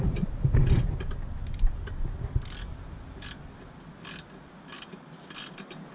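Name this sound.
hand tools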